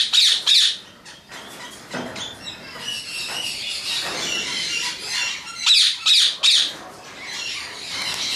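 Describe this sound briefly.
Cloncurry parrots, a subspecies of Australian ringneck, calling in loud series of rapid sharp squawks, several series separated by pauses.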